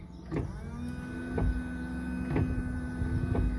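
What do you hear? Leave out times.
Ford Econoline E350's electric windscreen washer pump running.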